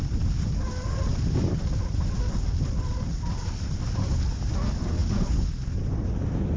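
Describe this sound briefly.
Wind rushing over the microphone of a skier gliding fast downhill on cross-country skis, with the skis hissing on the snow.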